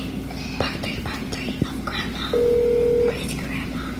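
A phone's calling tone: one steady beep a little under a second long, about two and a half seconds in, over a quiet room with a few faint clicks.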